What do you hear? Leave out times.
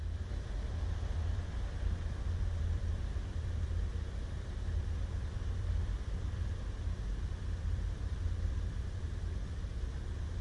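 Motor vehicle driving: a steady low rumble.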